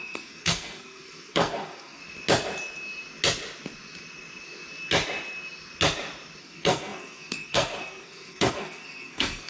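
A series of sharp knocks struck by hand, roughly one a second, each ringing out briefly. A faint steady high-pitched tone runs underneath.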